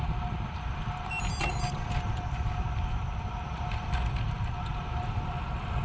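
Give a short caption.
Wind buffeting the microphone of a cyclist riding at speed, a loud, steady rumble, with a faint steady hum and a few sharp clicks.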